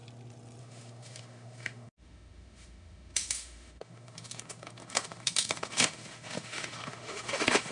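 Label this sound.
plastic bag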